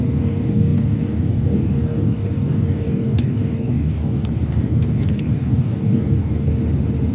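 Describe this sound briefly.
Airbus A319-100 cabin noise in flight: a steady low rumble of engines and airflow heard from a window seat over the wing, with a constant hum running through it.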